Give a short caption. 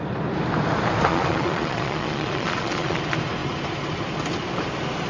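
Car driving: steady engine and road noise.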